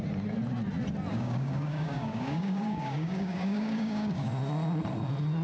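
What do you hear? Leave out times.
Turbocharged four-cylinder World Rally cars driven hard on gravel, the engine note rising and dropping over and over through gear changes and corners, with tyres sliding on loose gravel.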